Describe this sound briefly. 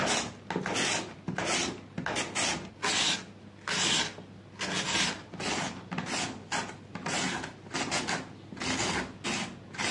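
A carrot being shredded on a red hand-held julienne slicer over a wooden cutting board.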